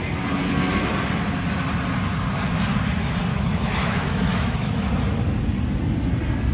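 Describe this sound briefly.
Airbus A320's jet engines at takeoff power as the airliner rolls down the runway and lifts off: a loud, steady rumble with a hissing roar over it.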